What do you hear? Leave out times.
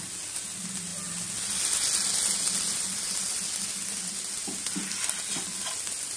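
Batter sizzling in the hot oil of a non-stick paniyaram pan's wells.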